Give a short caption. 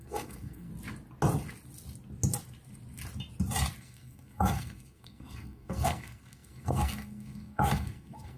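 Fork and wooden spatula clinking and scraping against a stainless steel mixing bowl as a batter of shredded vegetables and egg is tossed and stirred, in irregular clinks.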